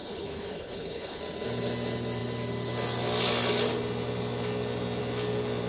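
Over-the-range microwave oven switching on about two seconds in and running with a steady low hum. A brief hiss comes about halfway through.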